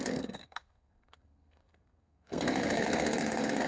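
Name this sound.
chainsaw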